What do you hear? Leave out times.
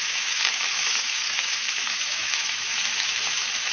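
Bacon-wrapped beef tenderloin steaks sizzling steadily in a hot skillet on a gas burner.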